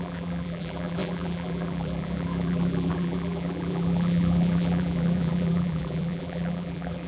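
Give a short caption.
Small clicks and taps of plastic parts being handled as a spacer roller (collar) is fitted on the shaft end of a Konica Minolta Bizhub copier unit, over a steady background hum.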